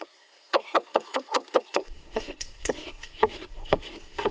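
Knife chopping rapidly on a wooden cutting board, about six strokes a second. About two seconds in the sound changes to slower, irregular chops over a low steady hum.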